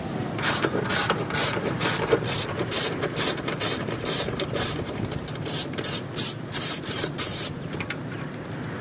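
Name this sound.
ratchet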